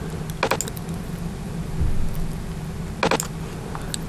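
Two brief clusters of computer mouse clicks, one about a second in and one near the end, over quiet room tone.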